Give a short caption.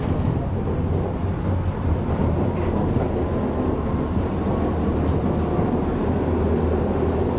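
Tram running along the track: a steady low rumble of its motors and wheels on the rails.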